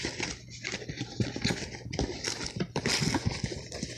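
A cardboard box being opened and its paper contents handled: irregular rustling and crinkling with many small clicks and knocks.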